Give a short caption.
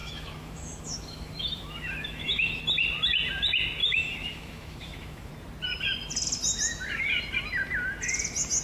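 Small birds singing in short repeated chirping phrases, the last few a quick run of clear notes.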